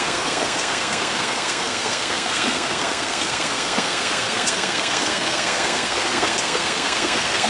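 Water rushing along a stone channel and pouring from pipe spouts into it, a steady even rush. A brief louder sound stands out near the end.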